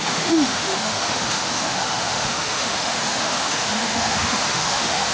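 Shallow river rushing over rocks in rapids, a steady, even rush of water. A short falling tone about half a second in.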